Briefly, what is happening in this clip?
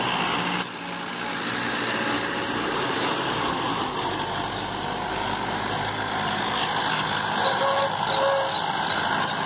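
Mahindra Arjun 555 tractor's diesel engine running.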